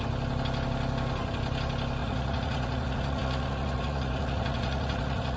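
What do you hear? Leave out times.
Kioti CK2610 compact tractor's three-cylinder diesel engine idling steadily.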